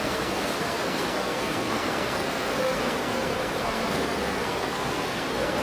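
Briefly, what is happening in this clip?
Steady wash of splashing water from several swimmers doing front crawl, echoing in an indoor pool hall.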